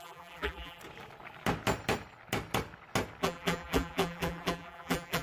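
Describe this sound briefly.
Metal spoon stirring grated carrots simmering in milk in a metal pan.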